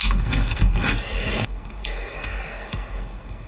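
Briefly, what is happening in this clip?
Small clicks, taps and light rattles of an airsoft gun's metal gearbox shell and a screwdriver being handled during disassembly.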